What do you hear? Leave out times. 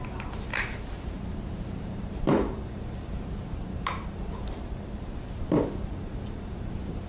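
Camera lenses handled on a wooden tabletop: a lens set down and its plastic cap fitted on, making about six light knocks and clicks spread out.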